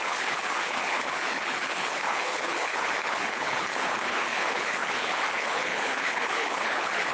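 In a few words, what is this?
applause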